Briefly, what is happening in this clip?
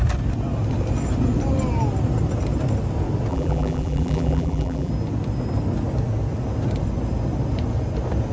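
Steady low rumble of cockpit noise in a small aircraft on final approach, airflow and engines together.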